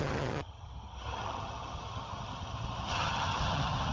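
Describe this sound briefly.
Atlas V 401 rocket's RD-180 first-stage engine igniting and lifting off the pad: a loud, continuous, crackling rocket roar.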